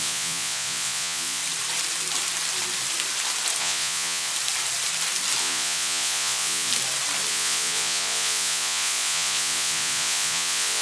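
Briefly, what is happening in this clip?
A steady, even hiss like rain that grows slightly louder.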